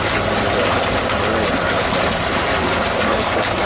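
Lake water splashing irregularly under a swimmer's front-crawl arm strokes, over a steady low outdoor rumble.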